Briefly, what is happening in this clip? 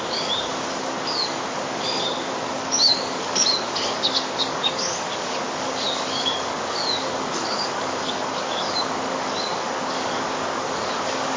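Small birds chirping and calling.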